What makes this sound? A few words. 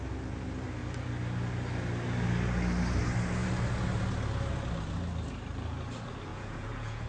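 jeepney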